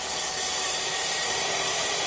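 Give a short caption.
Festool TS 55 plunge-cut track saw cutting along its guide rail through a sheet of plywood, the blade set 26 mm deep so it also cuts into the sacrificial table underneath.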